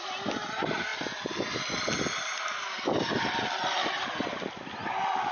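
Radio-controlled speedboat running at speed: a high motor whine that wavers up and down in pitch, over an irregular patter of low thuds.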